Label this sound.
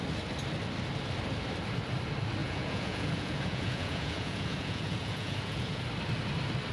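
train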